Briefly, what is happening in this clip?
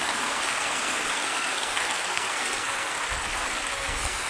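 Steady rushing of running water from a mountain stream.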